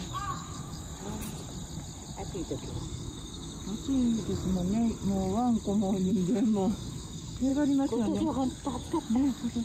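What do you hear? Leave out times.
Steady high insect chirring throughout.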